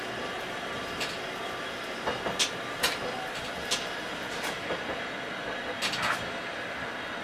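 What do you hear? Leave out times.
Toyohashi Railway tram running along street track, heard from inside the car: a steady rumble of wheels on rail.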